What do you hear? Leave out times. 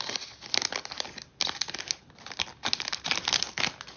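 Foil wrapper of a Panini Donruss basketball card pack being torn open and crinkled.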